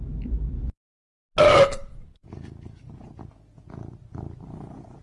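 Cat sounds: one short, loud yowl about one and a half seconds in, with quieter low sounds before and after it.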